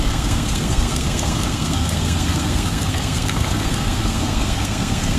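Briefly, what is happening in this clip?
Wind buffeting the microphone: a low, uneven rumble over a steady outdoor hiss.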